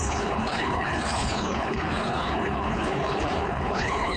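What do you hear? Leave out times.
Newborn kitten mewing: several thin, high-pitched cries.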